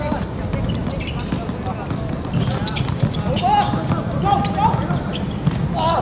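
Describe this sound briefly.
Small-sided football match on a hard outdoor pitch: players shouting to each other and the ball being kicked several times.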